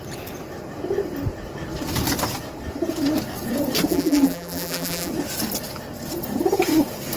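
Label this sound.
pigeon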